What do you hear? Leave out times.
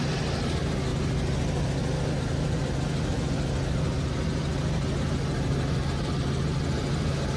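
Helicopter in flight, heard from inside the cabin: a steady, loud drone of engine and rotor, with a strong low hum that does not change.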